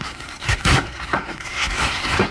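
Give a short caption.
A kitchen knife shredding a wedge of raw cabbage on a wooden cutting board.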